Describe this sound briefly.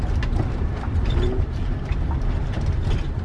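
Inside the cab of a converted bus motorhome on the move: a steady low engine and road rumble, with constant clicking and rattling from the cabin.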